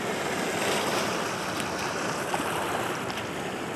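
Small sea waves washing steadily onto a seaweed-covered rocky shore.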